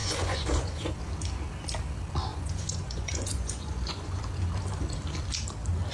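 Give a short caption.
Close-miked chewing and slurping of wontons in chili-oil broth: many sharp, wet mouth clicks and smacks.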